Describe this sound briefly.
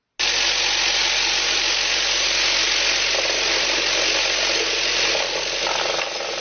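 SmartReloader vibratory tumbler running steadily with a low hum.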